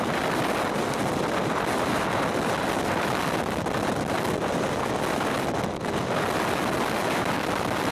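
Strong wind gusting against the microphone, a steady rushing noise that swells and eases.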